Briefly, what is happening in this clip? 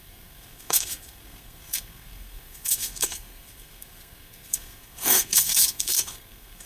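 Pencil marking and drawing lines along a metal ruler on kraft paper over a cutting mat: faint scattered ticks and light clicks of the ruler and pencil, with a few longer scratching strokes.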